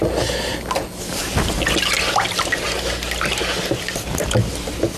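Baking soda water splashing and dripping in a plastic tub as a steel knife blade is laid in and moved around to neutralize the ferric chloride etch: scattered small splashes and clicks.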